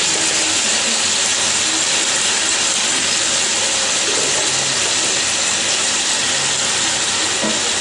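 Raw chicken pieces sizzling in hot oil in a nonstick pan, a steady hiss.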